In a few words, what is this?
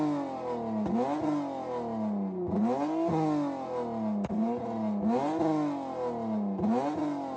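car engine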